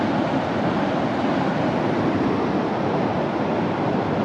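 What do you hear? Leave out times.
A creek in flood after heavy rain: muddy floodwater rushing steadily over rocks and across a dirt track.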